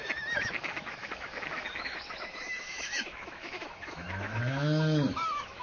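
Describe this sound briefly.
Animal calls.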